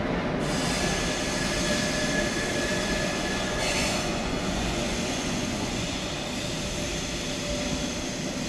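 ÖBB Railjet train hauled by class 1116 Taurus electric locomotives, running past on departure. It makes a steady rolling noise with a faint high whine and a brief hiss about three and a half seconds in.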